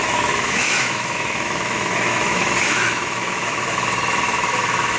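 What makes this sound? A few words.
workshop machinery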